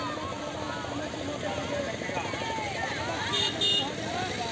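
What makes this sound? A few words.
auto-rickshaw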